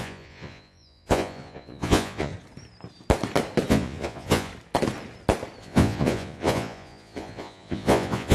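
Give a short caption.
Fireworks going off in quick succession: a dense run of sharp bangs and crackles.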